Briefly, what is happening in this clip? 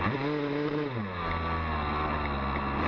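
2002 Honda CR250R's single-cylinder two-stroke engine under way, its revs rising and falling as the throttle is worked.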